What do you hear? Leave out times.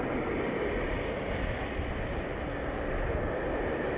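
Steady rushing noise of a bicycle in motion: tyres rolling on the path and the wind of riding, swelling and easing slightly.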